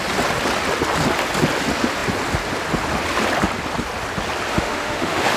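Small sea waves washing over the shallows at the water's edge, a steady wash that swells a little near the end, with feet splashing through shallow water at the start as a person runs into the sea.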